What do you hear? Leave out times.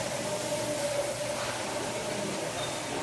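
Steady hum and hiss of supermarket background noise.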